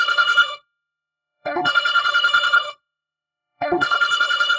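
Samsung phone ringtone ringing three times. Each ring is a short opening note followed by a fast trill of about ten pulses a second, lasting just over a second, with about a second's gap between rings.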